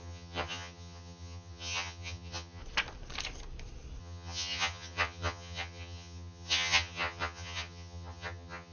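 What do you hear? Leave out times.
Pages of a paper CD booklet being turned and handled.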